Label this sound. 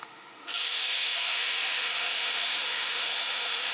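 air hiss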